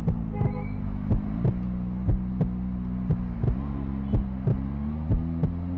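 Kawasaki Ninja ZX-25R's 250 cc inline-four engine running at low revs, its pitch starting to climb in the second half as the revs rise. A sharp tick repeats about three times a second over it.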